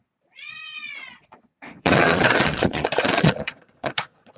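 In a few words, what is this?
kitten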